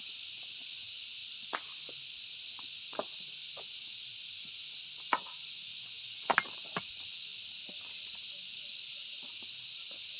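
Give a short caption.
Sharp clinks and knocks of hard stone.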